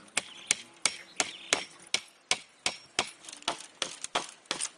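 Hammering on wood: quick, uneven blows about three a second, from work on a wire-fenced livestock enclosure.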